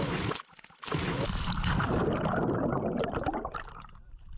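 People jumping feet-first into a bog pool: a loud splash at the start and another about a second later, followed by churning, gurgling water that dies down near the end.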